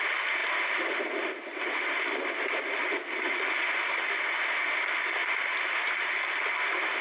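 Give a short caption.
Steady rain.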